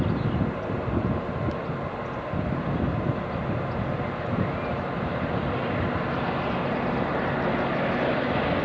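Class 66 diesel locomotive's two-stroke EMD V12 engine running under load as it hauls a train of loaded hoppers up the gradient: a steady, deep drone that grows a little louder near the end as the train draws closer.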